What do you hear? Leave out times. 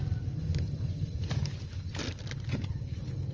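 Chili pepper plant leaves and stems rustling and crackling in short bursts as peppers are picked by hand, over a low steady rumble.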